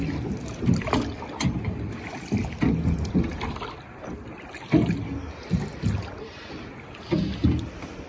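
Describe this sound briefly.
Small fishing boat under way on a river just after pushing off: irregular low knocks and splashes of water against the hull, with some wind on the microphone.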